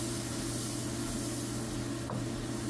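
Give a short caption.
Onion-and-tomato spice masala sizzling in a nonstick frying pan as it is stirred and fried with a splash of water, over a steady low hum.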